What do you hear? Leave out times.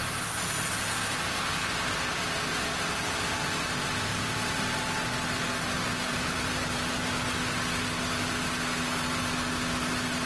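Band sawmill running steadily while it saws a monkeypod (rain tree) log.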